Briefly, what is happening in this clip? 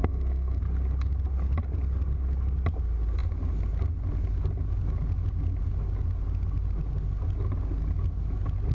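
Small boat's motor running steadily at speed, a constant low hum, with the water rushing past the hull and a few sharp knocks as the hull meets the chop.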